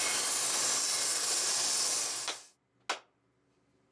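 Steady noise of a power tool sanding a wooden hammer handle, which stops abruptly about two and a half seconds in. A single sharp knock follows about half a second later.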